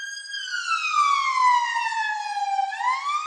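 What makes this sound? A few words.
siren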